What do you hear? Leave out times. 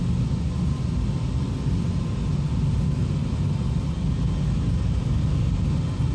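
Steady low rumble inside a car's cabin as it passes through an automatic car wash, the wash machinery and cloth strips working over the wet windscreen.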